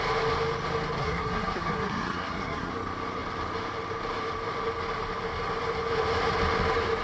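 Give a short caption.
Onboard sound of a Honda NC750S DCT motorcycle on the move: engine running under wind and road noise, with a steady high whine throughout.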